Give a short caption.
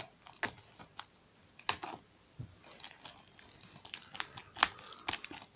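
Cellophane shrink-wrap on a DVD case being picked at and cut, with scattered small clicks and scratches.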